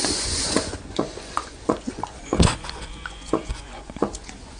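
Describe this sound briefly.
A spoon stirring thin milky soup in a saucepan: irregular clicks and scrapes against the pan, liquid sloshing, and a few short swishes.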